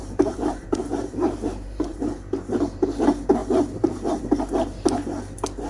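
A spoon scraping and stirring wet soybean pulp against a cotton cloth lined in a strainer, pushing the soy milk through: a quick, even run of rubbing strokes, about three a second.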